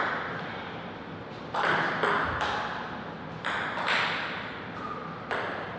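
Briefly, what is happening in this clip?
Table tennis ball clicking off the paddles and the table in short rallies, about a dozen sharp hits, several coming in quick pairs. Each hit rings briefly and fades in the hall's echo.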